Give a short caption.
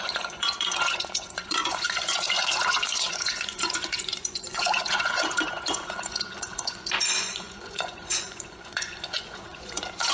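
Hot mustard oil crackling in an aluminium pressure cooker.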